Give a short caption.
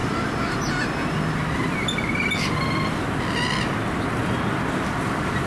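Rainbow lorikeets giving short, high calls in small clusters.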